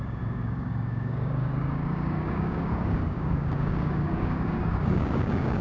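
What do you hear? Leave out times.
Moto Guzzi V100 Mandello's 1042 cc liquid-cooled 90-degree V-twin running on the move.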